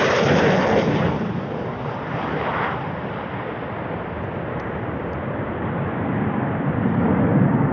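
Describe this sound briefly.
Panavia Tornado jet, with its twin RB199 turbofan engines, passing low and close.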